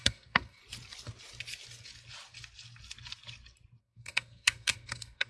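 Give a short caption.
A T8 Torx screwdriver backing out the display hinge screws of a MacBook Pro A1502.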